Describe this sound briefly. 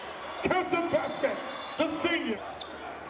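Basketball being dribbled on a hardwood gym floor, with a crowd's voices and shouts filling the hall.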